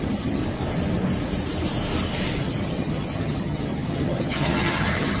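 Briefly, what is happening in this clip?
Corn fritter batter sizzling as it fries in oil in a wok. The sizzle surges several times and settles back, as fresh batter goes into the hot oil.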